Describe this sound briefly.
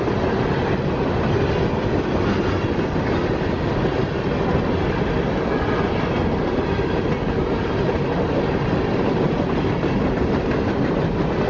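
Freight train of hopper cars rolling steadily past a grade crossing. Loud, continuous noise of steel wheels running on the rails.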